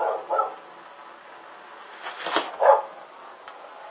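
A dog barking: two short barks at the start, then two more about two and a half seconds in.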